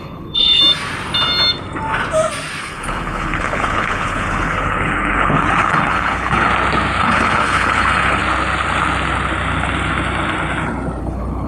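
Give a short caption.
Semi-trailer truck manoeuvring.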